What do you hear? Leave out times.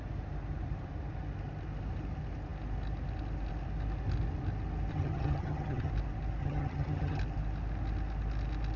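Car driving on a paved road, heard from inside the cabin: a steady, low rumble of engine and tyre noise.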